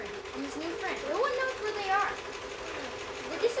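Boys' voices talking and exclaiming with rising and falling pitch, over a steady mechanical hum.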